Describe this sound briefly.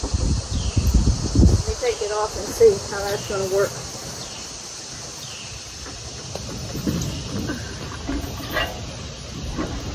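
Knocks and thumps of a person stepping about on a flatbed trailer deck and handling a wooden dog crate.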